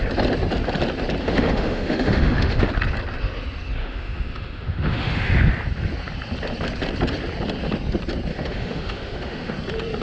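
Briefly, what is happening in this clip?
Mountain bike riding fast down a rough downhill trail: tyres rolling over dirt and rock, the bike rattling and knocking hard over bumps and drops.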